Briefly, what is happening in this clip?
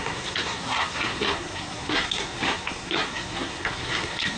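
People chewing and biting into isi ewu (spiced goat head) eaten by hand: a scatter of short, irregular mouth clicks and smacks.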